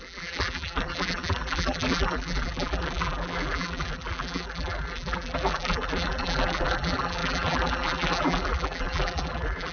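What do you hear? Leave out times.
Mountain bike rolling fast down a dirt and rock trail: knobby tyres crunching over the ground, with the chain and frame rattling over bumps and wind rushing on the camera microphone.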